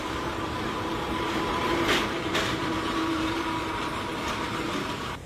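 Rail vehicle running on track, with a steady whine and a couple of sharp clicks, cutting off abruptly about five seconds in.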